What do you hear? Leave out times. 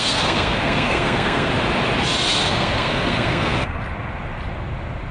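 Truck assembly plant floor noise.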